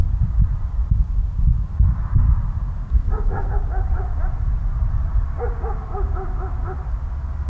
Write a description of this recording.
sheep, wild geese, ducks, barking dogs and other busy animals, the city, the country & me: march 5, 2013